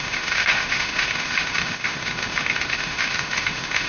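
Rice frying in a wok on a high flame: a steady sizzle with constant crackling, and now and then the sharper tap or scrape of a wooden spatula against the pan.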